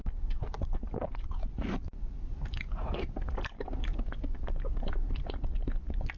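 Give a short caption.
Close-miked biting and chewing of frozen ice cream bars: many crisp, crunching bites in quick succession, mixed with chewing.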